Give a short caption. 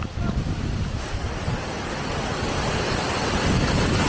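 Wind buffeting the microphone in gusts.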